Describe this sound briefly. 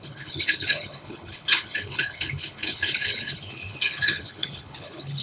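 Wire whisk beating a runny egg-and-milk mixture in a large steel dish. The wires clink and scrape against the metal in quick, irregular strokes, with the swish of the liquid between them.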